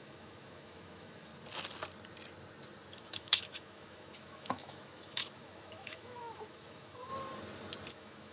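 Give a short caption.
Hard plastic parts of a vegetable slicer set being handled and set down: scattered clicks, taps and clatters as the blade inserts and slicer frame are moved.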